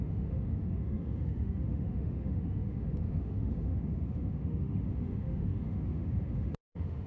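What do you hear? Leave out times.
Steady roar inside the cabin of an Airbus A319 on descent: its CFM56 turbofan engines and the rushing air, heard from a window seat over the wing, with a faint steady whine over the low rumble.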